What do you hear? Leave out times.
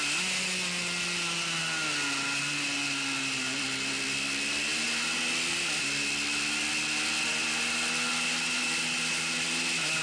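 Pit bike engine at racing revs on a track lap, its pitch climbing and falling through the corners with several sudden drops at the gear changes. Wind rush runs under it.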